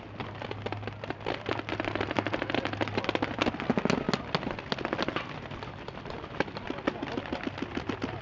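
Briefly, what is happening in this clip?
Paintball markers firing.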